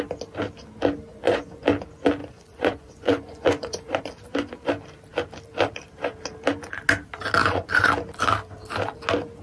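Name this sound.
chewing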